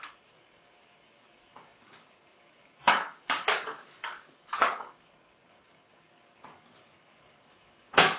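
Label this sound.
knock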